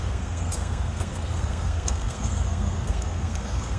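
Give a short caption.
Outdoor backyard ambience: a steady low rumble with scattered small clicks and a faint, steady high insect drone.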